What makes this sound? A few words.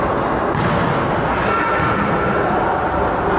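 basketball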